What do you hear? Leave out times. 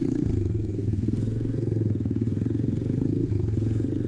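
Apollo RFZ 125cc pit bike's single-cylinder four-stroke engine running at low speed on a trail.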